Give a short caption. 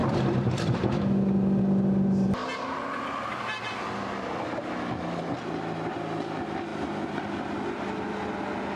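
Corvette C5's 5.7-litre V8 revving hard as the manual car launches, its pitch climbing, dipping at a shift and climbing again.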